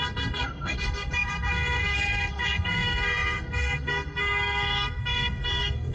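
Car horns honking over and over in short, overlapping blasts.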